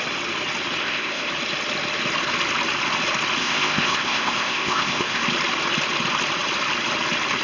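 Small, shallow, stony brook babbling steadily over pebbles, a continuous even sound of running water.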